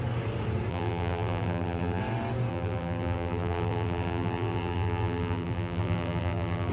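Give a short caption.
Several demolition derby pickup trucks' engines running and revving hard over a steady low engine drone, their pitch climbing again and again as the trucks accelerate.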